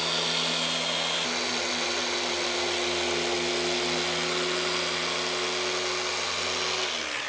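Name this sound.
polisher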